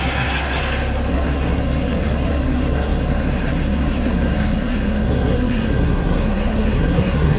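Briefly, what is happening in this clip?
Compact loader tractor's engine idling close by, a steady running hum.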